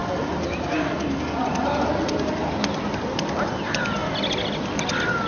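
Birds calling, with short falling chirps and a quick run of high chirps in the second half, over a murmur of distant voices.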